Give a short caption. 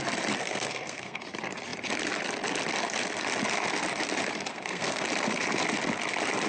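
Clear plastic bag of penny candy crinkling and rustling as it is handled.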